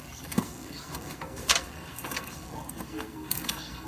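Fingers prodding and lifting a dehydrated zucchini slice on a dehydrator sheet: a few short, sharp clicks and light handling noises, the strongest about half a second in, over a steady low hum. The slice is still soft and chewy, not crisp.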